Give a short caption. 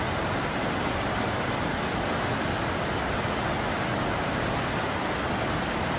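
Muddy, rain-swollen stream pouring over a low stepped weir into churning whitewater: a loud, steady rush of water.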